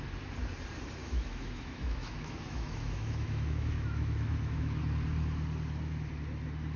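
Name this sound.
bus engine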